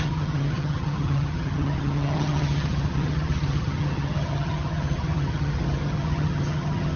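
An engine idling steadily close by, getting a little louder near the end.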